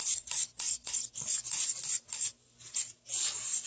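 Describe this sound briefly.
Metal palette knife scraping through soft, lightweight white air-dry clay on a work board: a quick run of short rubbing strokes as the clay is spread and scooped onto the blade.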